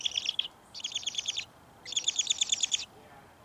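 A bird calling in three quick bursts of rapid, high chattering notes, each burst under a second long.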